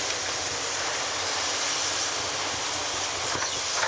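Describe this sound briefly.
Hitachi ZX870-3 excavator's diesel engine and hydraulics running steadily under load as it works demolition rubble with its bucket.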